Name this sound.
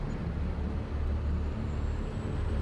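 vehicle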